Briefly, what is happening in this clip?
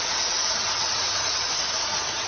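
Automatic flip-top cap closing machine and its caps' bowl feeder running: a steady mechanical clatter and hiss over a low hum.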